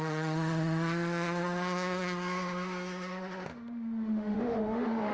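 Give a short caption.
Rally cars driven flat out on a tarmac stage, several in turn. Each engine climbs in revs and drops in pitch at each upshift.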